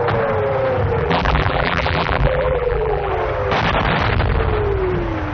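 German Nebelwerfer multi-barrelled rocket launchers firing: a string of overlapping wails, each falling in pitch for about a second, broken by sharp bangs over a constant low rumble. The recording is an old wartime field recording, dull in its top end.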